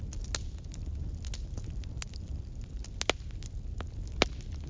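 Outdoor bonfire crackling: scattered sharp pops and snaps of burning wood over a steady low rumble, with the loudest pops about three and a half and nearly four and a half seconds in.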